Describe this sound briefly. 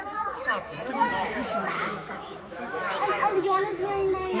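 Voices of a group of children and adults talking and calling out over one another, unclear chatter with no words standing out.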